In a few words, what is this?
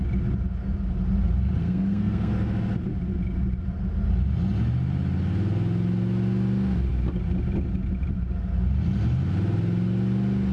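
truck engine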